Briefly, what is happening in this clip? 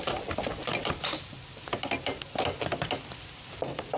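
Knife chopping shallots on a cutting board.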